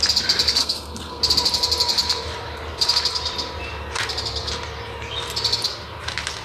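High, rapid trilled chirping in four short bursts, each under a second, over a faint steady hum, with one sharp click about halfway through.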